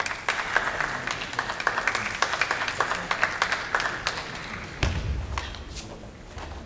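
Scattered clapping from spectators for several seconds, then a single dull thump, typical of a bare foot landing hard on a karate competition mat.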